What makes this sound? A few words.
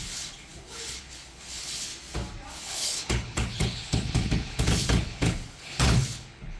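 drywall work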